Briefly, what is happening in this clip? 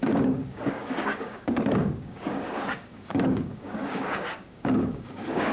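Large plastic jugs struck by hand as percussion, giving hollow thuds.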